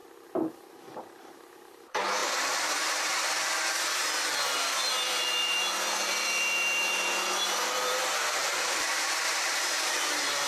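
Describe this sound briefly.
Two light knocks.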